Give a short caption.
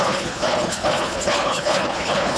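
Eureka & Palisade No. 4, an 1875 Baldwin 4-4-0 steam locomotive, blowing its steam whistle in one long blast of several steady tones. After a break, from inside the cab.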